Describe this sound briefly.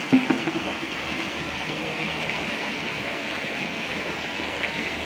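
Steady rush of a shallow stream over stones.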